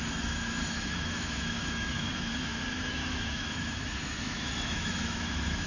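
Steady low background hum with a faint, even high whine above it; no distinct events.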